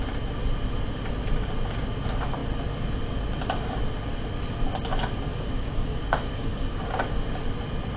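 A few light clicks from a laptop's keys or touchpad, spaced a second or more apart, over faint steady background noise.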